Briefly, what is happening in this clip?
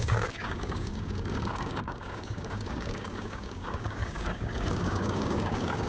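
Low rumble and rustling handling noise on a carried camera's microphone, with scattered knocks.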